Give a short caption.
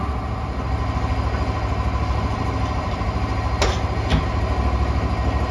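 Bandsaw sawmill's engine running steadily at idle, with a few sharp metal clanks.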